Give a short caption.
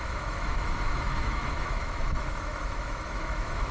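Motorcycle engine running steadily while riding, with road noise, heard from a camera mounted on the bike.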